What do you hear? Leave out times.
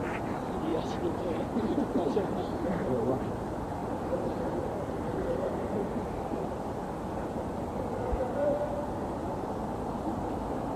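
Players and coaches shouting and calling to each other across an open football pitch, over the steady hum of an almost empty stadium.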